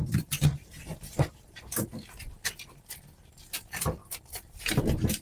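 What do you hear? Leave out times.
Irregular clicks, knocks and rustles of a catch of giant freshwater prawns being handled and sorted by hand, shells knocking against each other and the container.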